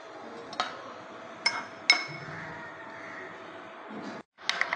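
Metal spoon clinking against a glass bowl while stirring fuller's earth (multani mitti) powder and rose water. There are three sharp, ringing clinks in the first two seconds or so. After a brief break near the end comes a quick run of rapid clinks and scrapes.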